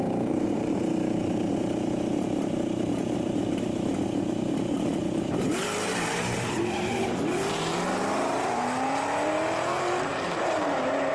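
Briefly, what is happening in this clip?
Pontiac Firebird Trans Am V8 and a pickup truck engine held at steady revs at the starting line.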